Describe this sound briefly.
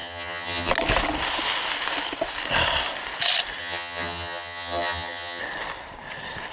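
Commencal mountain bike being ridden over a dirt and leaf-covered forest trail.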